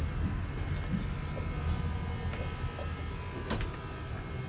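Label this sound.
rumble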